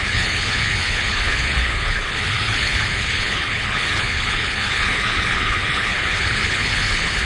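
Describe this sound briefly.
Wind rushing over the microphone of a camera carried by a downhill skier, mixed with the hiss of skis sliding on packed snow.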